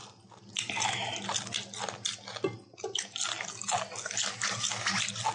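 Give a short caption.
Close-miked eating: biting and chewing of cooked long beans and lai xaak mustard greens with rice, a dense run of quick mouth clicks and smacks.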